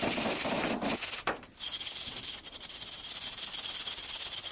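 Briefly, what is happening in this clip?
A straightedge scraped back and forth over a sandy mortar bed, levelling the floor before tiling: a gritty scraping in repeated strokes with short breaks between them.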